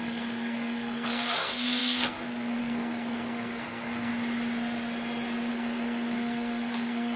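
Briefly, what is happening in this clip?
Hoover Constellation 867A vacuum cleaner motor running steadily with an even hum, sounding quite nice after the motor has been apart and cleaned.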